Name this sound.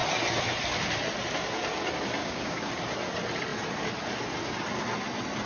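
toy train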